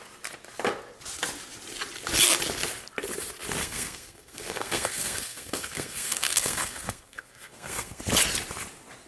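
Packaging crinkling and rustling as a small kitchen appliance is lifted out of its box and unwrapped, in irregular bursts, the loudest about two and a half seconds in and near the end.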